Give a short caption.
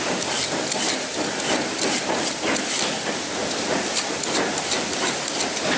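Knives trimming Korean radishes on plastic cutting boards, with frequent sharp knocks and clatter throughout, over a steady wash of food-processing machinery noise.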